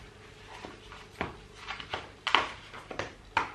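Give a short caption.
Gimbal parts being handled in a foam-lined carrying case: a run of irregular small clicks and knocks of plastic and metal parts.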